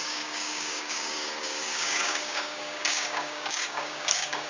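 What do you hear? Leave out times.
Cordless drill spinning a wire brush wheel against rusty sheet steel, stripping off surface rust.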